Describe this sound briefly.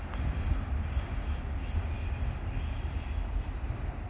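Autorack freight cars rolling away, a low rumble of wheels on rail that fades steadily as the train recedes.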